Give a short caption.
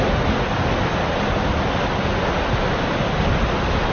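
Water released through the opened spillway of the Imatra hydroelectric dam, rushing down the concrete chute into the Vuoksi rapids with a loud, steady roar.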